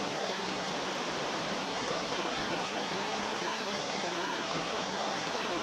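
Heavy rain falling steadily on trees and undergrowth, an even, unbroken hiss.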